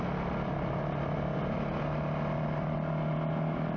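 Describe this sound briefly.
Yamaha WR450F dirt bike's single-cylinder four-stroke engine running under way, its note holding steady for stretches and stepping up and down a few times.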